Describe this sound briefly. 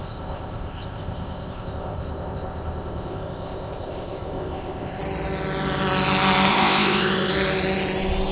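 A small drone's motors and propellers buzzing as it flies past.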